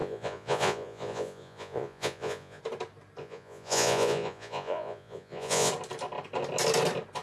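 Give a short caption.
Irregular clattering, clicking and rustling of a hard plastic kitchen container being handled on a worktop.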